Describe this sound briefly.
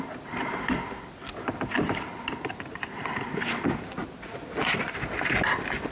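Irregular small plastic clicks, knocks and rubbing as gloved hands work a dirt-clogged plastic wiring-harness plug for parking sensors loose under a car's rear bumper.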